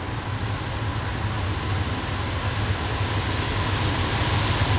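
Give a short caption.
Norfolk Southern freight train's diesel locomotives approaching, engines running and growing steadily louder.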